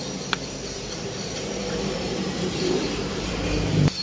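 A steady low engine rumble with a faint hum, and a single light metallic click about half a second in. The sound cuts off suddenly near the end.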